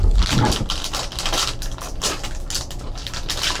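Foil trading-card pack wrapper being crinkled and torn open by hand, a quick run of crackles and small clicks, with a soft thump at the start.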